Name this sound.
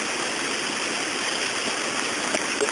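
ambient noise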